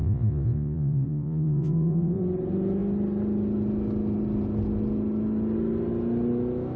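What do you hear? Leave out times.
Audi R8 V8 with an Armytrix valved exhaust, heard from inside the cabin while driving, making a smooth 'F1 hum' exhaust tone.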